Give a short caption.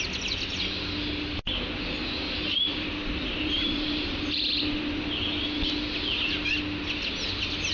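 Small songbirds chirping and twittering in short, high calls and quick trills over a steady low hum.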